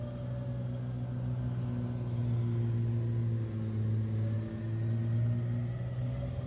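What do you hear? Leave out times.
Nissan Patrol 4WD's engine running steadily, with a hum, while a winch hauls it slowly up a muddy rut.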